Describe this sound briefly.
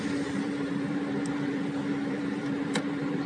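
Tofaş Doğan SLX engine idling steadily while the car stands still, heard from inside the cabin.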